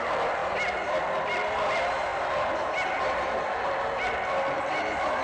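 Many dogs barking and yipping at once, with short high yips recurring about once a second over a steady, dense din.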